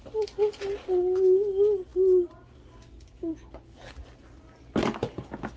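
A young girl humming a short tune for about two seconds, on a fairly even pitch with small wobbles. A brief sharp knock near the end.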